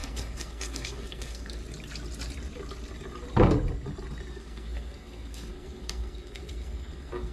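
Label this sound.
knife chopping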